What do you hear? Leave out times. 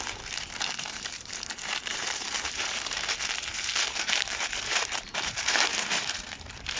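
Thin clear plastic bag crinkling and crackling in the hands as it is handled, an irregular run of small crackles.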